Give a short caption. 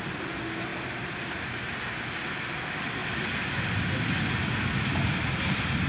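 Steady hiss of heavy rain falling on wet pavement.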